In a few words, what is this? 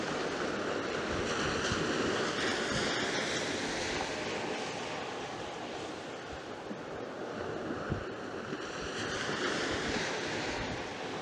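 ocean waves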